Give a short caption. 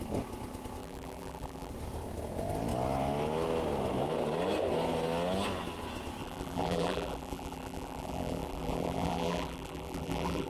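A dirt bike idling steadily close by while another dirt bike ahead revs in short throttle blips, its rear wheel spinning and digging in deep mud.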